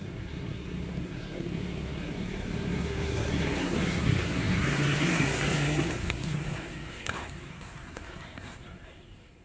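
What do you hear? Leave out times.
A motor vehicle passing by.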